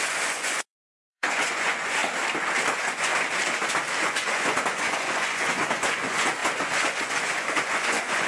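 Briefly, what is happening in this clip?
Heavy rain and hail pouring down in a dense, steady patter.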